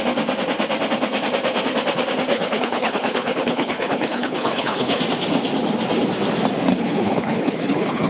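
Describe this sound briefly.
Narrow-gauge 4-4-0 tank steam locomotive 'Isibutu' working a mixed train.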